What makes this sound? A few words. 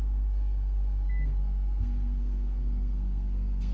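car engine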